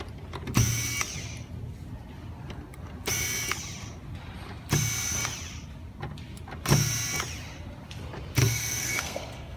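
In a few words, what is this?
electric screwdriver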